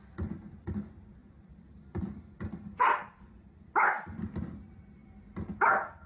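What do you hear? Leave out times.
Small spitz-type dog barking.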